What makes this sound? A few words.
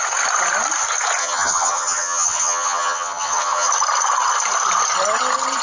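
water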